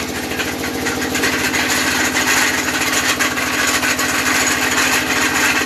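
Diesel engine driving a sugarcane mill (trapiche), running steadily with a fast, even beat.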